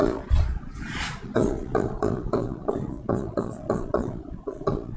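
Handwriting on a board: a run of short, faint pen or marker strokes, a few each second, as a line of words is written.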